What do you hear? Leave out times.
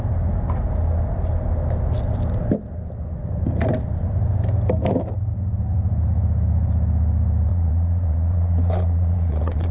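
A steady low rumble, with scattered knocks and clatters as hard objects are handled and set down on a plywood board.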